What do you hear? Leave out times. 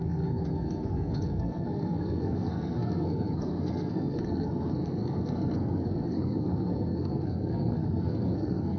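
Steady cabin noise of a jet airliner in flight, the turbofan engines and rushing air heard from a window seat, even and unchanging.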